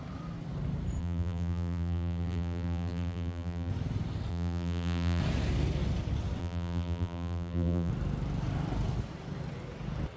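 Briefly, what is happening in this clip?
Street traffic: engines running and vehicles passing close by, three passes louder than the rest.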